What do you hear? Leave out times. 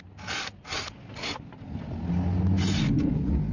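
Makita cordless drill boring into wooden boards in many short bursts that start and stop abruptly.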